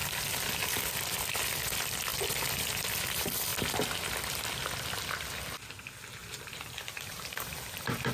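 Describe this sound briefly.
Chicken pieces and onions sizzling as they fry in oil in a wok, stirred and scraped with a wooden spoon, with scattered knocks of the spoon against the pan.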